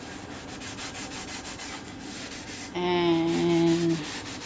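Cloth rubbed back and forth over a wooden cutting board, working oil into the wood in rhythmic wiping strokes. About three seconds in, a louder steady humming tone sounds over the rubbing for about a second.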